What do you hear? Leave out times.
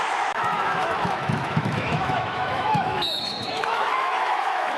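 Live game sound from a basketball court: a ball dribbling on the hardwood floor amid indistinct voices in a large arena, switching abruptly several times as the footage jumps between plays.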